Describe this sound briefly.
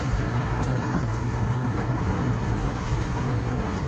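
Car cabin noise while driving.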